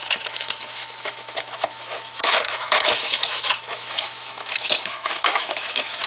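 A cardboard box with clear plastic packaging being handled and opened: scattered rustles and clicks. There is a louder crackle of plastic about two and a half seconds in, and another half a second later.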